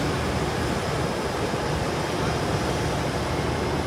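Diesel engine of a Liebherr 984 crawler excavator running steadily with a low drone.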